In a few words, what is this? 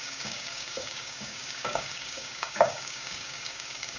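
frying onions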